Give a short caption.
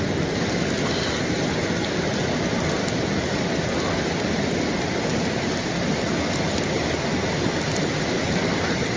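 Steady rushing of water, a continuous hiss without breaks or distinct events.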